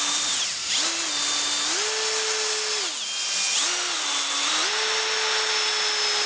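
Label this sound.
power drill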